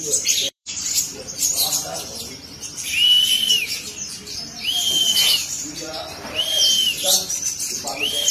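Van Hasselt's sunbird (kolibri ninja) singing: fast, high, thin twittering, with a clear arched whistle repeated four times about a second and a half apart. The sound cuts out for a moment about half a second in.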